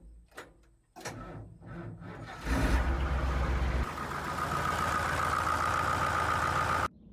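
A few sharp clicks, then an engine cranking and catching about two and a half seconds in, running steadily with a heavy low rumble at first, until it cuts off abruptly near the end.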